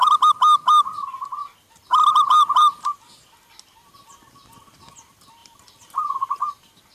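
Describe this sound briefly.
Zebra doves cooing.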